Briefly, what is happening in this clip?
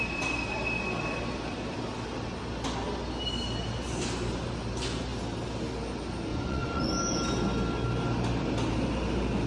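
Subway train at the platform behind the screen doors.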